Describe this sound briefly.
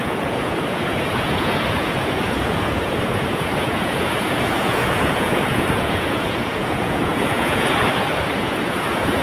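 Large, fast-flowing river rushing and its waves washing against a sandy bank: a steady, loud rush of water.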